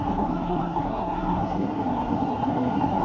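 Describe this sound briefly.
Steady driving noise of a car on the road, a constant hum over road noise that holds the same level throughout.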